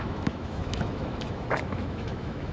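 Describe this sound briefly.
A basketball bouncing on a hard outdoor court during play, with irregular sharp thuds of the ball and players' footsteps.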